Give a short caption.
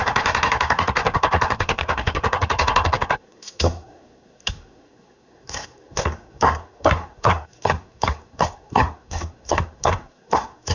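Chef's knife chopping raw shrimp on a wooden cutting board: a fast run of chops.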